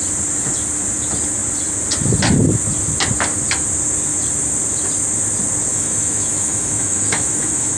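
Sharp metallic clicks and taps from a screwdriver working the screws of a floor-standing air conditioner's metal panel: a cluster about one and a half to three and a half seconds in, and one more near the end. A louder dull bump comes about two seconds in. A steady high hiss and a faint low hum run underneath.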